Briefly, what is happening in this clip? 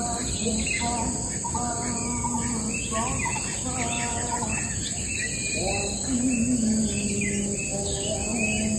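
Wild birds chirping and calling with many short, quick notes throughout, over a steady high insect drone.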